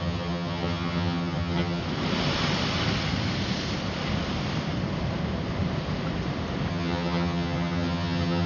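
Steady rush of sea surf on a rocky shoreline, swelling louder for a couple of seconds about two and a half seconds in.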